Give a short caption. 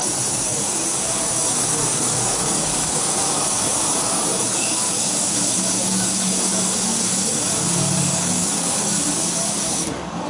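Handheld wire-fed laser welder running a bead on steel, a steady high hiss of gas and sparking weld.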